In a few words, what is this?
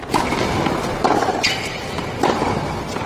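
impacts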